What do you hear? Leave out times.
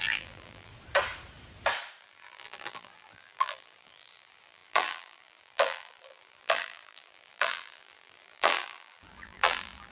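Machete striking green bamboo.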